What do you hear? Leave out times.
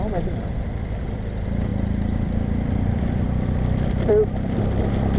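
Adventure motorcycle engine running steadily at low trail speed as the bike rides a dirt track.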